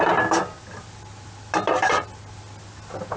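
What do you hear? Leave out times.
Metal cookware clattering: a stainless steel jug and spoon clinking as they are handled and set down on a gas stove, in three short bursts, over a steady low hum.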